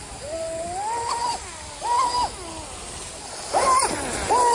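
RC speedboat's electric motor whining at speed. Its pitch rises and falls several times as the throttle is worked through the turns, over the hiss of spray and water.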